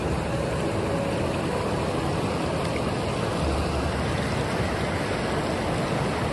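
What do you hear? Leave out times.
Fast-flowing river rushing over rocks and shallow rapids: a steady, even noise of running water.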